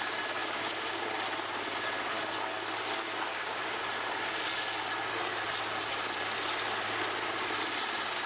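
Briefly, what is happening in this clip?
Border Guard rescue helicopter hovering low over the sea during a winch rescue: steady, loud rotor and turbine noise with a constant low hum, its downwash churning the water.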